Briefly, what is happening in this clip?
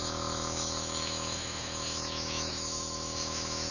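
Maxtrac 160 L/min 12 V portable air compressor free-running with no load, air blowing straight out of its open hose. A steady motor-and-piston hum sits under a loud, even hiss of rushing air.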